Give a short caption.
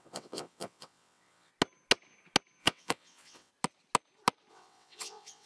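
Knife chopping on a cutting board: two strikes.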